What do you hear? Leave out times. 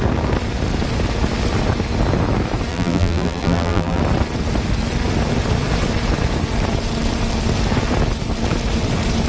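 Camera drone's propellers and motors heard from its own onboard camera.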